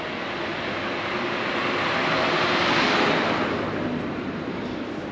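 A vehicle passing close by, its noise swelling to a peak about three seconds in and then fading away.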